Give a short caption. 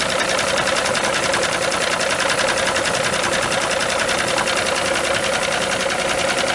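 Cummins NTC 14-litre inline-six turbo diesel idling steadily, heard close, with no change in engine speed.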